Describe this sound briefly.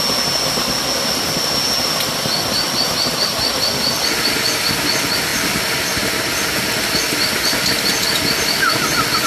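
Forest ambience: a steady high-pitched insect drone over a constant rushing background.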